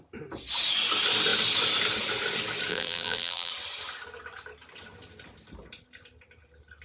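Hot water running from a laundry-sink faucet into a foam cup, a steady hiss that starts about half a second in and is shut off after about four seconds.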